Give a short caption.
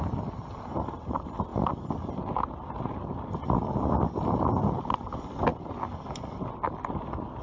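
YT Capra enduro mountain bike riding fast down a dirt trail: tyres rumbling over the ground and wind on the microphone, with frequent sharp clicks and rattles from the bike over bumps.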